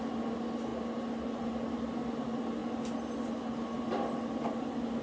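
Stick welder running with a steady low electrical hum.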